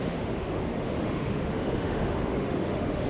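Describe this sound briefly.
Steady rush of ocean surf washing up on a sandy beach, with wind buffeting the microphone.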